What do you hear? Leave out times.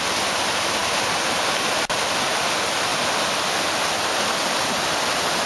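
Floodwater rushing and churning in a fast current: a steady, loud rush of water.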